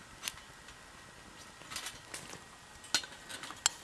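Stainless-steel folding wood stove and moka pot clinking, as the stove's metal pot-support plates are slid into place and the pot is set on them. There are five or so sharp metallic clicks, the loudest two a little after three seconds and near four seconds in.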